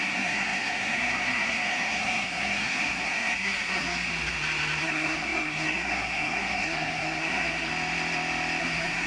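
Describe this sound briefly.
Formula Junior single-seater's engine at racing speed, heard from an onboard camera.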